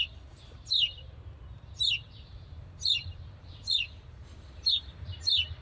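A bird calling over and over: a short, high note falling in pitch, repeated about once a second.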